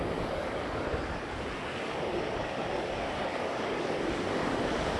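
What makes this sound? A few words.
ocean surf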